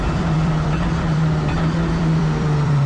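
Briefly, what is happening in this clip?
Mitjet 2L race car's engine heard from inside the cockpit, running hard on a lap.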